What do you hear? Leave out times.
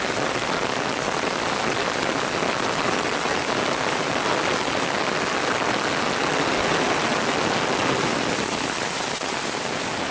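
Heavy downpour pelting a paved stone path and the surrounding foliage.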